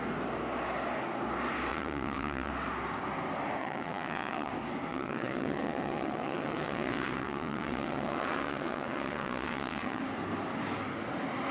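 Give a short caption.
Harrier jump jet's Rolls-Royce Pegasus turbofan running loud and steady while the jet hovers on vectored thrust: a continuous jet rush that swells and eases slightly.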